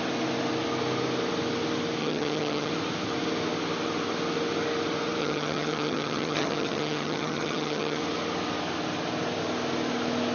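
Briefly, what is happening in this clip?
Steady machine hum: a constant low drone with an octave overtone over an even hiss, unchanging throughout.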